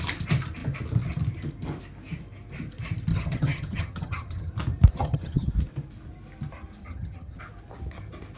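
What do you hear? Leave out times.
Jack Russell Terrier puppy scampering about on wooden flooring: a busy patter of claw clicks and paw thuds.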